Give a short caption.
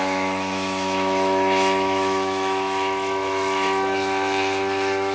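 Engine and propeller of a half-scale radio-controlled Fokker D.VI model biplane droning in flight. The pitch slowly rises.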